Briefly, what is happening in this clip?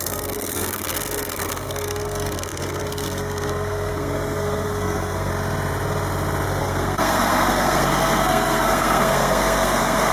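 Road roller's engine running steadily.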